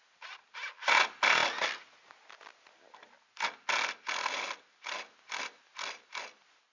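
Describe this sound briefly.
Cordless drill driving long decking screws up into wooden ceiling framing in a series of short bursts, the screws creaking as they bite into the wood.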